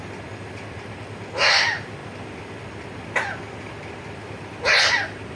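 Pet green parakeet squawking: three harsh calls about a second and a half apart, the middle one short and clipped.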